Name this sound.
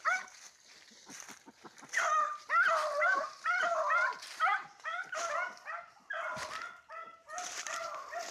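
dog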